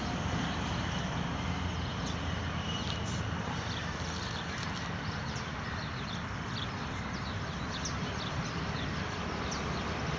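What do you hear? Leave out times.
Steady outdoor background noise, a continuous rumble and hiss, with many short high chirps scattered through it.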